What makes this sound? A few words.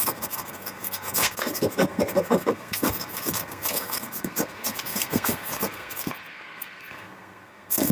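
pen on paper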